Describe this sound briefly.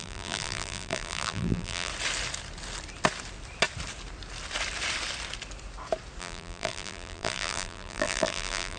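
Crinkling and rustling of a plastic seasoning packet and bag as seasoning is shaken over pork in a plastic bowl.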